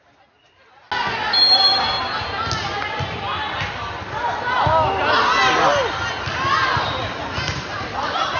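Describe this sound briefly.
Indoor volleyball rally sounds in a large gym: the ball being struck and bouncing on the hard court, with players and spectators calling out and cheering.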